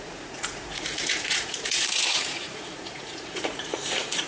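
Eating a cheeseburger with fresh salad: faint chewing and handling crackles and crinkles, a cluster about one to two seconds in and a few more near the end.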